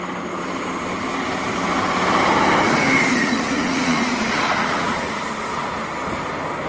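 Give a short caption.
ScotRail Class 170 Turbostar diesel multiple unit running past on the track.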